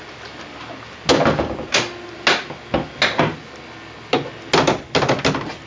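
A dozen or so irregular sharp knocks and clacks, some in quick clusters near the middle and end; no engine is running.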